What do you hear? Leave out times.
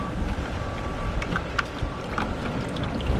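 Wind buffeting the microphone over waves washing against a concrete break wall.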